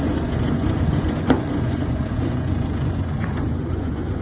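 Small engine on a motorised bathtub idling steadily, still running after being told to shut it off, with one sharp click about one and a half seconds in.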